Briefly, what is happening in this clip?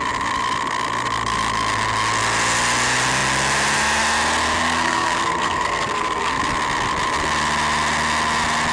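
Motorcycle engine running under way, its pitch climbing and dropping back several times as it goes through the gears, over heavy wind rush.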